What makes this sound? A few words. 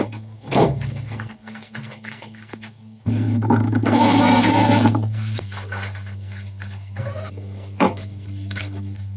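tap water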